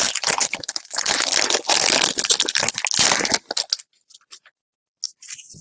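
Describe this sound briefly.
A trading card pack wrapper being torn open and crinkled in the hands.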